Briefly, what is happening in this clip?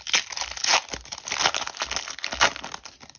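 Foil trading-card booster pack being torn open.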